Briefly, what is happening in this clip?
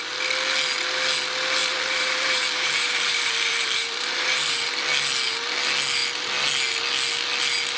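An electric power tool working against a workpiece: a steady grating noise over a faint motor whine that wavers in pitch.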